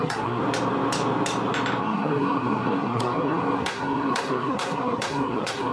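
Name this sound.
hammer on anvil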